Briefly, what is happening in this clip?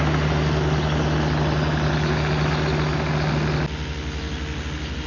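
Diesel engines of construction machinery running steadily, including a Hitachi mini excavator digging soil.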